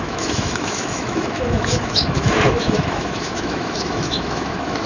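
Small clicks and rubbing of hard plastic parts as a toy horn's trumpet and cap are handled and pulled apart. There is a brief louder scrape about two and a half seconds in, over a low steady background.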